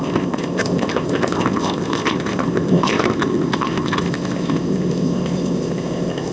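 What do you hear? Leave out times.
Doberman eating raw food, a pig ear and chicken hearts: wet chewing, licking and biting with many sharp clicks, over a faint steady low hum.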